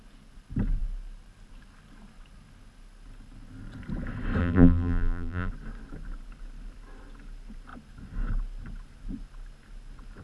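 Water splashing and sloshing against a sea kayak's hull, picked up by a camera mounted on the front deck, with irregular splashes and knocks. A sharp splash comes about a second in, the loudest splashing about five seconds in as the kayak is leaned over onto its side, and another near the end.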